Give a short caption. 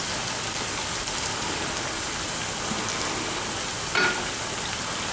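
Breadcrumb-coated paneer fingers shallow-frying in hot oil in a pan.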